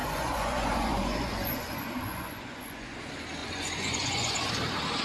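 Road traffic: motor vehicles passing, one swelling and fading in the first couple of seconds and another rising near the end.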